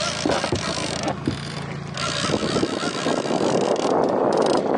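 Small sailboat's outboard motor running with a steady low hum that fades away about two seconds in, under a rising rush of wind and water. A few sharp clicks come early on as a fishing reel is worked.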